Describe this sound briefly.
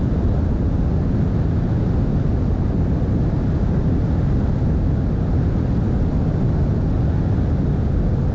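Loud, steady rush of airflow and engine-propeller noise on a camera mounted on a Piper Cherokee's stabilator.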